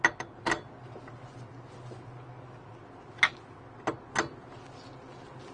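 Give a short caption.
Two quick runs of about three sharp clicks and taps each, from handling a hedge trimmer's ignition coil against the flywheel while its air gap is set with a paper shim, over a faint steady hum.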